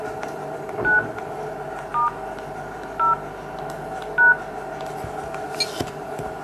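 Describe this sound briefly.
Alcatel 2053D flip phone's keypad dial tones as digits are pressed one at a time.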